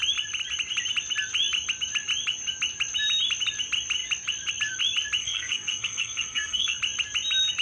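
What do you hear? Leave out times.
Night chorus of common coquí frogs: many overlapping short chirping calls, dense and continuous, with a steady high tone above them.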